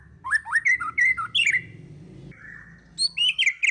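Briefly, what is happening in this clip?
White-rumped shama (murai batu) singing loud, varied phrases of rapid repeated notes and trills, broken by short pauses.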